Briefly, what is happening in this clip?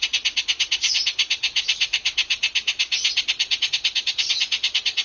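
Javan kingfisher (tengkek buto) giving a long, very rapid rattling chatter of evenly repeated notes.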